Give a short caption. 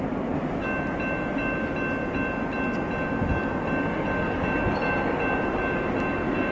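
Diesel freight locomotive approaching under power with a steady engine rumble.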